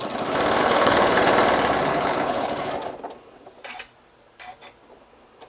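Janome M7 Continental sewing machine stitching a seam: it speeds up, runs fast for a couple of seconds, then slows to a stop a little over two and a half seconds in. A few faint clicks follow.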